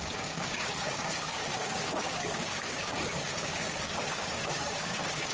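Steady rush of running water, with scattered small splashes and drips.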